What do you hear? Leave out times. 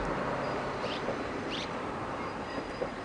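Distant diesel-hauled trolley train running along a hillside line.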